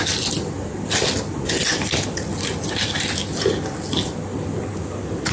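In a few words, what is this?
garlic skin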